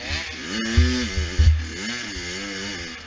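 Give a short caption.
A 100cc dirt bike engine revving hard and dropping off again and again.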